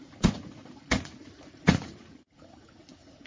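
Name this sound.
knocks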